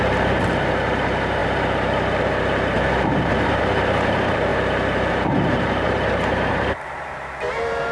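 Semi truck running with steady engine and road noise and a few brief knocks. The noise cuts off about seven seconds in, and a few steady held tones follow near the end.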